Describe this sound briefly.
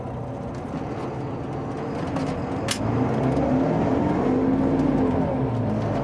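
Volvo B9R coach's rear-mounted six-cylinder diesel heard from inside the passenger saloon.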